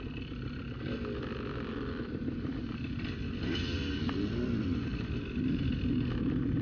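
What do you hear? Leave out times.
Motorcycle engines running steadily.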